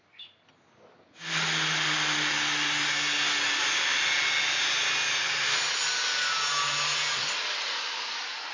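Handheld angle grinder with its disc on steel, starting about a second in: a loud, steady grinding hiss over the motor's hum. It eases off near the end.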